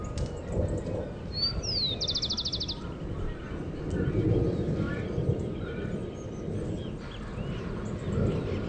Sound effects > Natural elements and explosions
thunder storm / tomenta de truenos electrica
tormenta electrica de dia en san javier. grabado con roland r26. Recorded with a Roland R26.
tormenta, argentina, storm, tormenta-electrica, thunder, field-recording, truenos, cordoba, nature